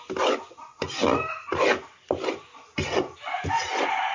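Spatula scraping and stirring dry flour around a metal pan as it toasts, in repeated short rasping strokes, to keep the browning flour from burning.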